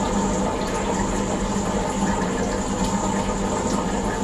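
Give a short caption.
Steady running and bubbling water in a goldfish aquarium, the tank's water circulating without pause, over a low steady hum.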